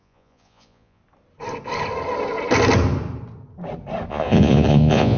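Cordless drill driving screws to fasten a newly installed window's frame. It runs in two stretches: one about one and a half seconds in and a longer one from about four and a half seconds in.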